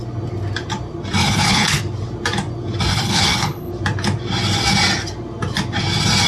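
Dull kitchen knife being sharpened: the blade is scraped along the sharpener in about five separate strokes, each lasting from under a second to over a second, with a sharp click about one and a half seconds in.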